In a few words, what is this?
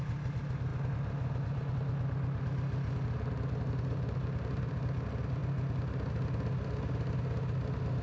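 snowmobile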